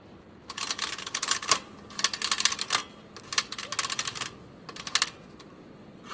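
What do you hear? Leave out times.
Irregular sharp clicks and short bursts of clattering, as of hard objects being handled.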